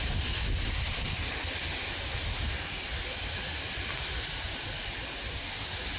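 A large latex balloon being blown up by mouth: a steady airy hiss of breath going into it, with low rumbling puffs in the first second or so.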